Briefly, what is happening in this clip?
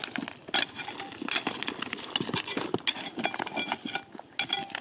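A long metal blade digging and prying in stony, gravelly soil: irregular clinks and knocks of metal striking rocks, with stones scraping and rattling.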